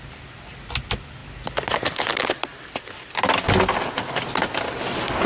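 A run of sharp clicks, then a clunk and rattle about three and a half seconds in as the 2007 Toyota Corolla's front door is unlatched and swung open.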